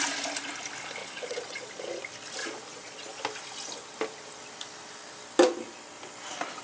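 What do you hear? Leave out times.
Nutrient solution poured from a clear plastic jug into a deep water culture bucket.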